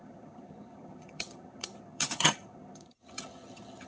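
Boiled crawfish shells being cracked and peeled by hand: scattered sharp clicks and crackles, with the loudest cluster about halfway through, over a faint steady hum.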